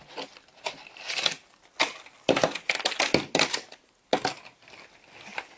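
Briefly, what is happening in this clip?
Cardboard jigsaw puzzle pieces being pulled apart by hand and dropped in clumps onto a table: crackling, rustling and clattering again and again at irregular moments as the joined pieces snap loose and land.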